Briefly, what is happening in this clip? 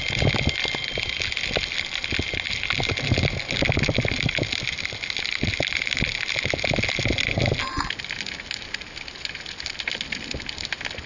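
Underwater sound picked up by a camera in its housing.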